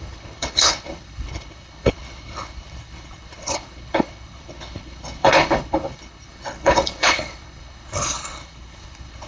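Wooden puzzle pieces clacking and sliding against each other and a wooden tabletop as a child handles them. There are a few sharp knocks, one about a second in and several between five and seven and a half seconds in.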